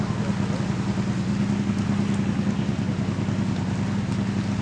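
A motor running steadily, with a low hum that has a fast, even pulse.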